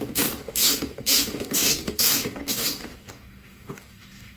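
Socket ratchet clicking in quick back-and-forth strokes, about two to three a second, as it works a small bolt loose, then stopping about three seconds in, followed by a few light knocks of the tool.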